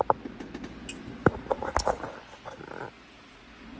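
Laptop trackpad clicks and phone handling noise: a quick run of sharp clicks and knocks, the loudest between one and a half and two seconds in, over a low steady hum that drops away about three seconds in.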